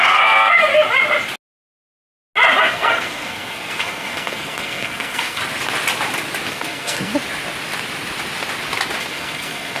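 An animal calling loudly twice near the start, the first call cut off abruptly by a second of dead silence, followed by a steady faint hiss with scattered light clicks.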